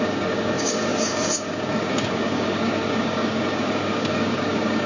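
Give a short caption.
Metal lathe running steadily with a hum and whine of its motor and gearing, a brass bar spinning in the chuck. Several short scraping bursts come as a tool works the edges of the brass, chamfering and deburring before parting off.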